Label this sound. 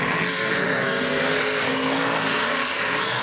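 truck engine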